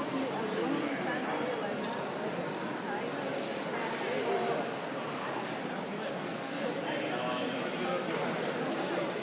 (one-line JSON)
{"title": "British Library Cafe - Can We Steal Your Chair?", "date": "2013-02-16 13:16:00", "description": "At lunchtime during the In The Field symposium at the British Library I sat in the library cafe eating my ham and egg sandwich. Within seconds of pressing record a lady approached me and asked \"Can we steal your chair\". An interesting collection of words - 'we' as in not just her and 'steal' as in taking something that belongs to someone else.\nRecorded on iPhone 5 with 'iSaidWhat?!' App. Trimmed and saved in Audacity.", "latitude": "51.53", "longitude": "-0.13", "altitude": "34", "timezone": "Europe/London"}